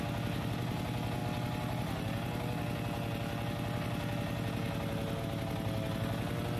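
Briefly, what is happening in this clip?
Engine-driven circular sawmill running, its large blade ripping timber. A steady machine drone and whine whose pitch sags briefly and recovers several times as the blade takes the load of the cut.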